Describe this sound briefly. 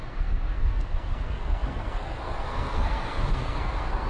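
Airliner engines passing close by, a heavy rumble with broad roaring noise.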